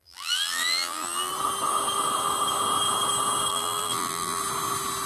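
Small handheld electric air pump switching on just under half a second in, its motor whine rising as it spins up, then running steadily as it inflates a sleeping mat through the valve.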